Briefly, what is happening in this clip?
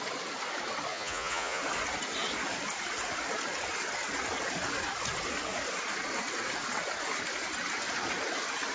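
Steady running water of a forest stream, an even rushing and trickling that does not change.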